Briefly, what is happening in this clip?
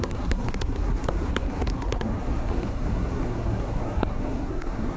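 Motorcycle at highway speed, about 150 km/h: wind rushing over the helmet-level microphone with crackling buffets, and the engine's steady drone underneath.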